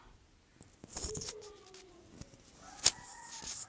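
Metal spoon mixing a thick chicken and mayonnaise filling in a glass bowl: soft scraping and stirring, with a sharp clink against the glass about three seconds in.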